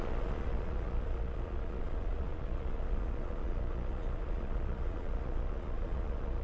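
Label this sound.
machinery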